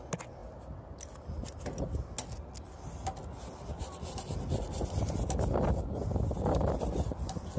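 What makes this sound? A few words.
rubbing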